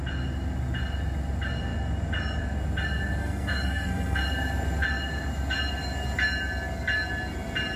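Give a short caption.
Caltrain diesel train pulling into the station with its bell ringing steadily over the rumble of the approach.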